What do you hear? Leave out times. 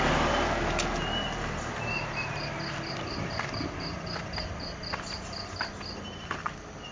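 A vehicle passing out of sight.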